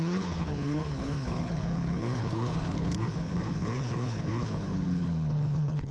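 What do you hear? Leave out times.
Arctic Cat snowmobile engine revving up and down over and over as it pushes through deep powder snow.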